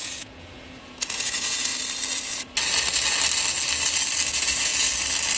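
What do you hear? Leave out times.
Electric arc welding on a steel frame: stretches of crackling, hissing arc with two short tack welds in between.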